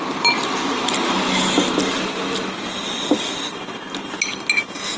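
Close-miked eating of spicy ramen noodles: soft chewing with a few light clinks of forks against glass bowls, a cluster of them near the end.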